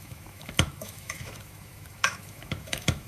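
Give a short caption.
A spoon stirring butter beans and prawns in a stainless steel pot, scraping and knocking against the pot at irregular intervals over a low sizzle of sautéing.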